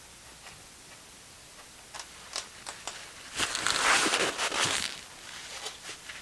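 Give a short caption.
Handling noises on a work table: scattered soft clicks and rustles over a low steady hiss.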